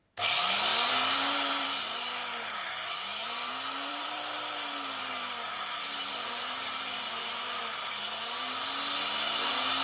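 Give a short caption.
Tool and cutter grinder running, its 800-grit wheel grinding a carbide rod blank to size.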